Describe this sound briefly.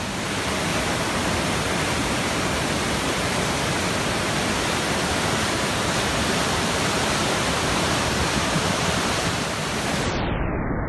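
Steady rushing of a river in flood, fast turbulent floodwater churning over standing waves.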